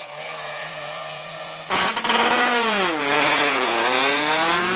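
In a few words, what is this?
rally car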